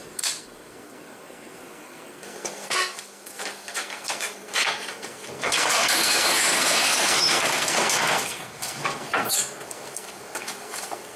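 Two sharp clicks of a pull-chain light switch, then scattered knocks and clatter. About five and a half seconds in comes a loud metallic rattle lasting about two and a half seconds as a sectional garage door rolls open.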